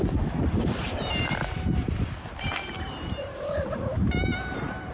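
Stray cats meowing: four short, pitched meows about a second apart, one of them lower and wavering.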